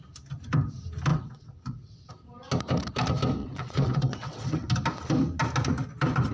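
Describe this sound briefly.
A steel screwdriver scraping and clicking rapidly against a fridge freezer's aluminium evaporator plate, cleaning off leftover residue around the spot where it was pierced.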